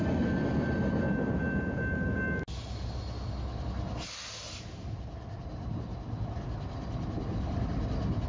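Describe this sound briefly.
Freight train cars rolling past on the rails with a steady high-pitched wheel squeal.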